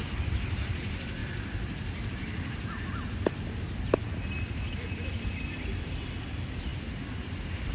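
Outdoor background noise: a steady low rumble with a few faint bird chirps, and two sharp clicks about three and a half seconds in, under a second apart.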